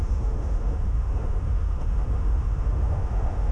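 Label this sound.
wind noise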